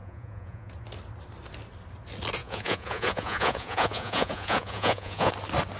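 Hand saw cutting through a red banana plant's fleshy, layered trunk (pseudostem) in back-and-forth strokes. The strokes are faint at first, then grow loud about two seconds in, running at roughly three a second before stopping near the end.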